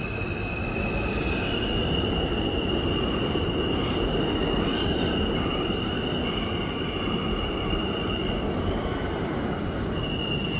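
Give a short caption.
R160 subway train pulling out of the station, its wheels giving a steady high squeal over the rumble of wheels on rail.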